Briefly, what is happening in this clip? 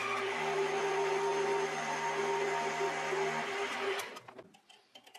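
Metal lathe running while turning down a steel hex shaft, with a steady hum.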